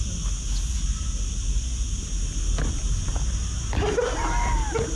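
Sneakers striking a hard outdoor court during jump attempts: a few sharp footfalls, the loudest about four seconds in, over a steady high hiss.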